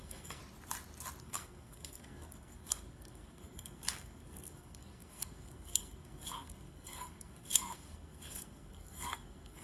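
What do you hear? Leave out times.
Buck knife cutting a fillet from a largemouth bass: irregular short crunching clicks as the blade works through the flesh and around the bones.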